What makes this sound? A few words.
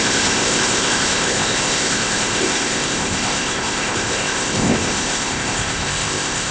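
steam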